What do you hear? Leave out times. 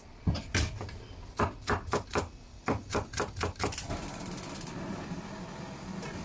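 Tap water running into a stainless steel sink as scallions are rinsed by hand.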